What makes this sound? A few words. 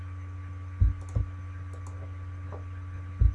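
mouse click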